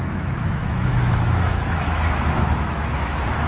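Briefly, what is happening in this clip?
Steady road traffic noise from passing cars, with a low rumble.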